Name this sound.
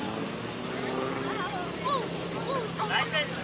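car engine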